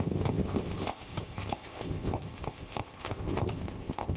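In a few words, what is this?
horse hooves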